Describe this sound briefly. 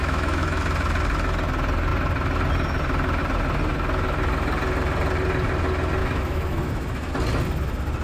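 Ford 3600 tractor's three-cylinder diesel engine running steadily through its tall vertical exhaust stack as the tractor drives.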